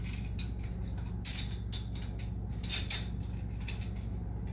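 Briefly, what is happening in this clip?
Loose metal nuts, bolts and tools clinking and rattling as they are handled during assembly of a sports arcade game's frame.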